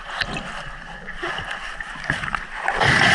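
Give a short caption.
Muffled underwater sound through a GoPro housing, quiet apart from a few sharp clicks.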